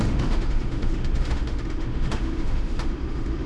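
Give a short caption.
Cab interior of an IMC Hess Lightram 19 DC trolleybus rolling slowly: a steady hum over a low rumble.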